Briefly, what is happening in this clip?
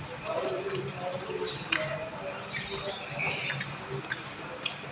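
Eating sounds.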